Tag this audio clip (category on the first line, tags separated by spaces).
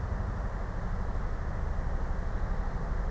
Soundscapes > Nature
raspberry-pi phenological-recording alice-holt-forest natural-soundscape soundscape meadow field-recording nature